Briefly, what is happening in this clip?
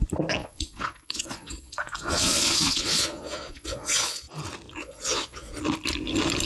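Close-miked eating sounds: crunchy bites into a deep-fried breaded cheese pork cutlet and wet chewing, with many irregular crunches. Later come mouthfuls of thick udon noodles in creamy sauce.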